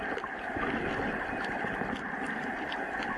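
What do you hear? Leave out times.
Muffled underwater sound picked up by a waterproof compact camera held under the surface: a steady rush and low rumble of water moving against the camera, with a faint steady hum.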